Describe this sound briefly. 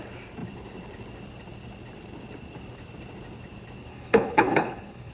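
An upturned drinking cup knocking down onto pie dough and the cutting mat beneath as its rim cuts out crust rounds.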